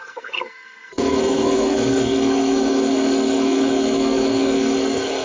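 CNC milling machine engraving aluminium with a fine bit: the spindle's steady high whine over a lower hum and cutting noise, cutting in abruptly about a second in and running on steadily, easing slightly near the end.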